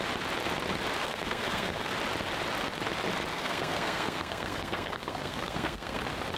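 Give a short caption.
Rain falling steadily, a dense, even patter of drops.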